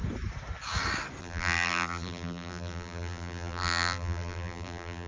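House crows cawing: four harsh caws spread a second or two apart, over a low rumble.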